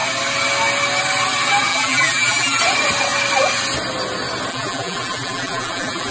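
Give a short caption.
Vacuum cleaner hose running steadily. Its suction noise surges louder when cloth is drawn into the nozzle.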